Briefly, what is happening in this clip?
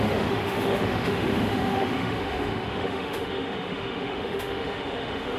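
Mercedes-Benz Citaro G C2 articulated bus idling at a stop.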